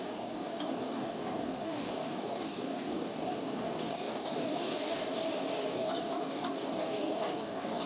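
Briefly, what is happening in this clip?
Commercial high-pressure gas wok burner running at full flame while shrimp in sauce sizzle and bubble in a carbon-steel wok, with scattered small pops and clicks.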